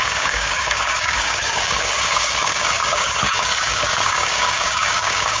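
Whole rohu fish head frying in very hot oil: a steady, dense crackling sizzle, with one sharper click a little past halfway.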